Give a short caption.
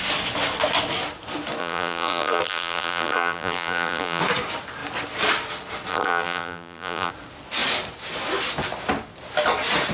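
Heavy wooden parts of an old hand-powered band saw being handled and fitted together, with irregular wood-on-wood knocks, clunks and scrapes.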